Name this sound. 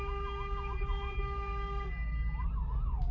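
siren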